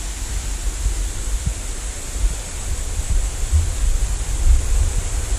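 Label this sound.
surf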